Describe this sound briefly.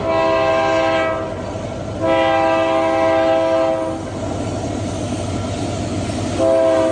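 A multi-tone train horn sounding in repeated long blasts over running-train noise.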